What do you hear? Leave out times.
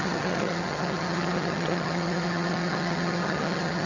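FPV aircraft's motor and propeller humming steadily at one unchanging pitch, heard through the onboard camera's microphone along with a hiss of rushing air.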